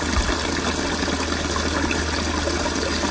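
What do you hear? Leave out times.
Small woodland stream spilling over a rock step in a tiny waterfall: a steady splashing trickle of water into a shallow pool.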